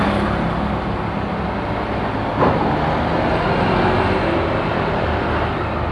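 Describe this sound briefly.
Motor vehicle traffic: a steady engine hum.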